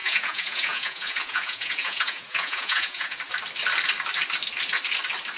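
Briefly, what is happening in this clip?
Banana slices deep-frying in hot oil in a wok for banana chips: a steady, dense sizzle and crackle.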